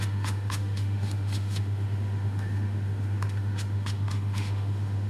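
Irregular sharp little clicks over a steady low hum, with more clicks in the first half.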